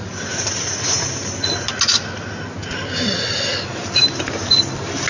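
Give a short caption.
Spatula working metal-repair putty onto a finned pipe: irregular sharp clicks and taps with light scraping in between, and a few short high squeaks, over a steady low hum.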